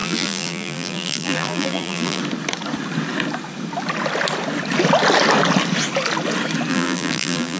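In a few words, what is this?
wading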